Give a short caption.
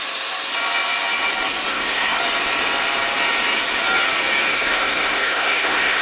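Angle grinder with a cutting disc slicing through a rusty steel car wheel rim.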